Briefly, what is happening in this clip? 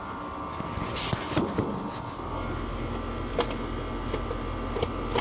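Air conditioning equipment running with a steady hum.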